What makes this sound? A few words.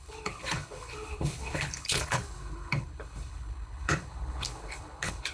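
pouring water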